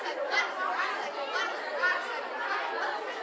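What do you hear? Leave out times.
A classroom of sixth-grade students all talking at once, many children's voices overlapping in a steady babble as they repeat the lesson question to each other.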